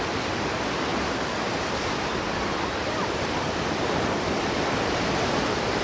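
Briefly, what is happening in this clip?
Ocean surf breaking and washing up a sandy beach: a steady rush of waves that swells gently a few times.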